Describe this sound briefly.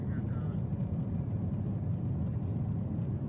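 Airliner cabin noise in flight: a steady, loud, low roar of engines and airflow heard from a window seat, with faint voices in the background.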